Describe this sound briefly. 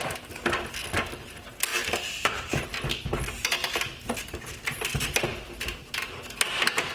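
Hard plastic parts of a Mercedes-Benz C-Class LED headlight being worked apart by hand: many small clicks and knocks.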